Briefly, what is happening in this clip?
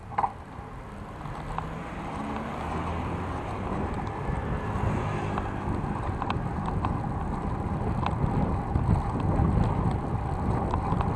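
City bike riding along a paved cycle path.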